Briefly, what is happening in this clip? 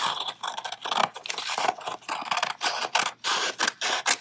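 Scissors cutting through a sheet of colored paper along a fold, a quick continuous series of crisp snips.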